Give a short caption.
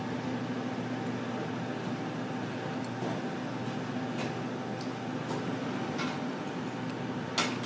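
Steady hum of restaurant ventilation or air conditioning.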